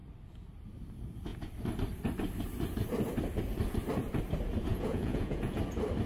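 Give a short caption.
A train running past on the station tracks.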